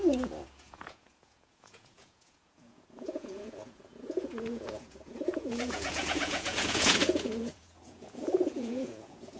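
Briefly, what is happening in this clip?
Domestic pigeons cooing in a loft: repeated low, wavering coos in three bouts with short pauses between them.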